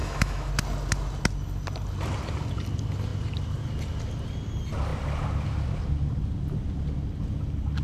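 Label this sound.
stone pounding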